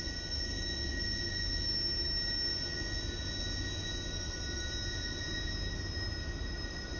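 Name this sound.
train wheels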